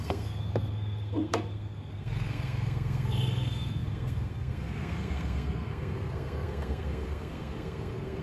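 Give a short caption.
Steady low rumble of a motor vehicle's engine running nearby.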